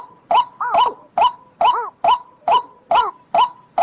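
A waterbird calling a rapid, even series of short, clipped notes, about three a second, some of them rising and falling in pitch.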